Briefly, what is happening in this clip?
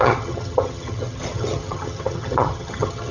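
A utensil stirring cooked tube pasta coated in béchamel sauce in a stainless steel pot: irregular wet squishes and light knocks against the pot.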